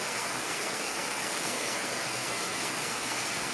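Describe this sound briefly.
Shallow river rushing steadily over rocks and gravel riffles.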